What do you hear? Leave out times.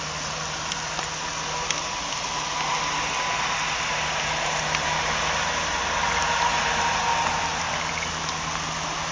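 Steady rain falling, with the C12 66 steam tank locomotive working its train in the distance.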